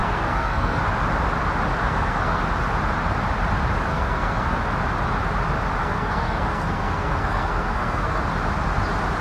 Aire du Héron Cendré, Dambron, France - Ambience along the highway
Tech Note : Sony PCM-M10 internal microphones.
France métropolitaine, France, August 2022